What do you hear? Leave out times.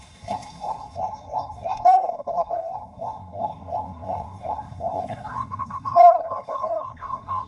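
Bangkok-strain zebra dove (perkutut) singing: about four phrases of rapid staccato coos. Each phrase opens with a quick run of higher notes and drops into a longer, lower run with a few louder accented notes.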